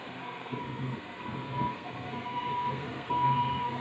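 Ambulance siren alternating between a high and a lower tone, growing louder in the second half, over the steady noise of heavy rain on a wet street.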